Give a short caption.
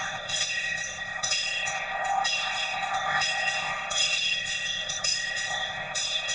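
Brass hand bells ringing continuously with rapid metal strikes of a hand-held gong, as played during the aarti of a Hindu fire ritual.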